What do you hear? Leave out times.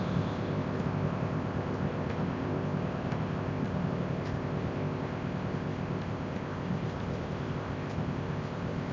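Steady road traffic noise from cars and a bus on a busy city street.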